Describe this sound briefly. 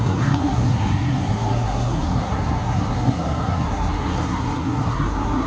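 Railway locomotive running along the track as it gathers speed, a steady low rumble and hum.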